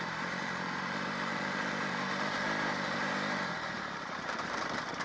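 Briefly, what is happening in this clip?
Full race spec Honda CRF250R's single-cylinder four-stroke engine heard on board.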